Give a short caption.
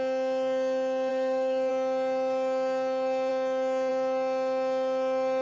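Ship's horn sounding one long unbroken blast at a steady pitch, sounded as the tanker is launched down the slipway.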